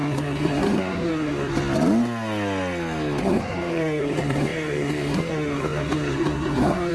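1987 Yamaha YZ490's single-cylinder two-stroke engine running just after a hard kick start, blipped on the throttle about once a second. Each rev rises quickly and sinks back slowly toward idle.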